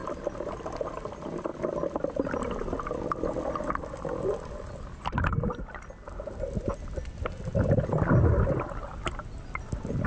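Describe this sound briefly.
Muffled underwater sound picked up by a camera held below the surface while spearfishing: water moving and gurgling around the housing.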